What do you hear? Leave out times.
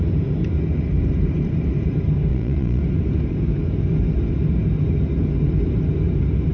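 Jet airliner cabin noise while taxiing: the steady low rumble of the engines at taxi power, with a faint, steady high engine whine above it.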